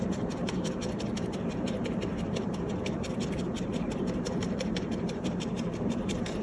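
Felting needle jabbing repeatedly into wool roving, a faint, quick scratchy crunch about five or six times a second, tacking a loose fluffy bit of wool back down onto the felted pumpkin.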